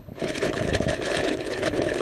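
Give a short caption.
White plastic poly mailer bag being cut and torn open by hand, the plastic crinkling and rustling throughout.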